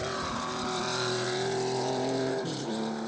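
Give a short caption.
Classic rally car's engine revving hard through the gears, its pitch climbing and dropping back at each shift several times over, with the sound echoing off the gorge's rock faces.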